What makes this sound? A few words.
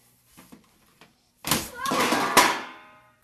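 yell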